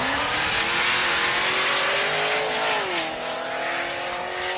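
Two drag cars, one a Cadillac CTS-V, accelerating flat out from the start line. The engine note climbs steadily, drops at a gear change about three seconds in, then pulls up again as the cars run down the strip.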